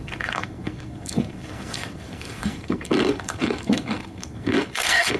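A toy poodle crunching and chewing a hard cookie: irregular crisp crunches, a cluster about three seconds in and the loudest bite near the end.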